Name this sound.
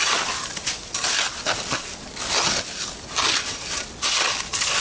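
shovel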